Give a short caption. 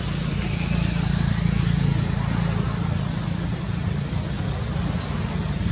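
Steady low outdoor background rumble that swells and fades slowly a couple of times.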